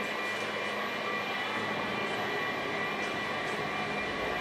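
Washington Metro 7000-series train approaching along the platform in an underground station: a steady rushing noise with high, steady tones running through it.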